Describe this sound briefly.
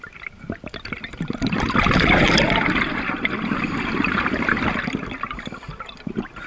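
Scuba regulator breathing underwater.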